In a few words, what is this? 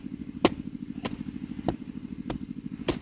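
strikes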